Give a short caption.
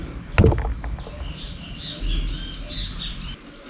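Bench drill press boring into a wooden knife-handle block.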